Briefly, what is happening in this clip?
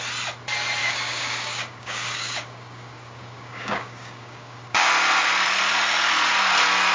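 Power drill boring starter holes through a maple board in about five short bursts.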